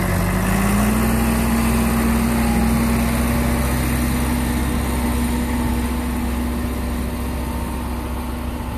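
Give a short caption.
John Deere 6400 tractor's four-cylinder diesel engine running while pulling a Lemken reversible plough.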